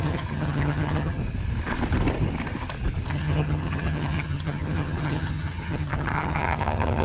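Wind buffeting the microphone while on the move: a loud, rough, low rumble without any clear engine note. A hissier rush rises near the end.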